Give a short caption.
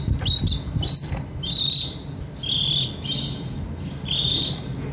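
Long-tailed shrike (cendet) calling over and over.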